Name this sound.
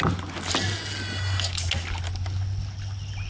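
kayak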